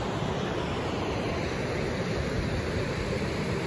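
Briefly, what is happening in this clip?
Shallow rocky creek water rushing steadily over stones, a constant even rush.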